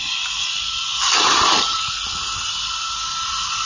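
Water running from a garden hose into a bucket of soapy water, a steady hiss with a louder surge about a second in.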